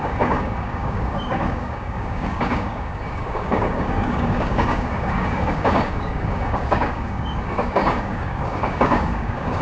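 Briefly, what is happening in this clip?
Onboard running sound of an E233-5000 series electric train, heard inside a motor car. The inverter and traction motor whine rises slowly in pitch as the train gathers speed.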